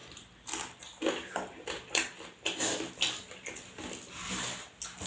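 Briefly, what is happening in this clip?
Eating by hand: wet chewing and lip smacks, with fingers squishing rice and curry on the plate, in many short irregular clicks.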